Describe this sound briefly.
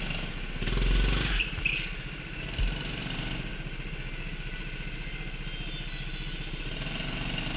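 Go-kart engine running under the driver on track, its note rising and falling from lap driving.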